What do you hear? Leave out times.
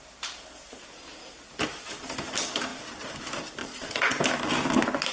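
Cardboard toy box with a clear plastic window being handled and shifted about.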